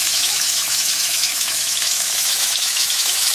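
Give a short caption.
Quail pieces deep-frying in hot oil in an iron karahi over a wood fire: a steady sizzling hiss with occasional small clicks from a metal spoon stirring them.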